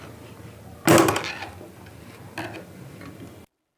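A sharp metallic clack from a sewing machine about a second in, ringing out briefly, then a fainter click, as the fabric is set under the needle for a seam. The sound then cuts out abruptly.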